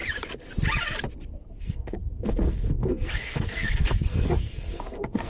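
Fishing reel winding in line against a hooked fish, with a wavering high-pitched whine in two stretches over irregular knocks and rumble from handling the rod.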